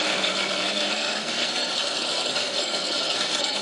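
Bajaj electric mixer grinder running steadily and loudly, its steel jar grinding sliced raw mango, ginger, garlic and green chilli with salt into a chutney paste.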